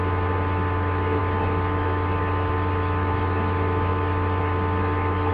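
Steady electrical mains hum: a low drone with a row of fainter, evenly spaced higher tones above it, unchanging throughout.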